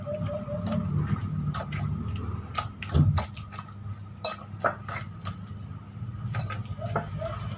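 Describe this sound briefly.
A metal fork mashing soft boiled eggplant and okra in a glass bowl, with many irregular clinks and taps of the fork against the glass. A faint run of quick, even ticks comes and goes in the background.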